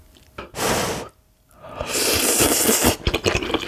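A person takes in a hot mouthful of beef brisket and noodles from a pot of spicy soft-tofu stew. A short breathy blow or slurp comes just under a second in, then a longer, crackly slurp about two seconds in, followed by small wet chewing clicks.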